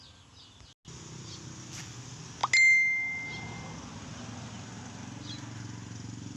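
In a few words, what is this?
ding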